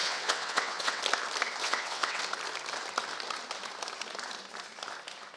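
An audience and a children's choir applauding, many hands clapping at once, dying away near the end.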